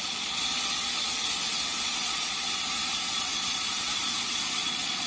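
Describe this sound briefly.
Large sawmill band saw running and cutting timber: a constant high-pitched hiss with a faint whine, with a few light knocks of wood being handled.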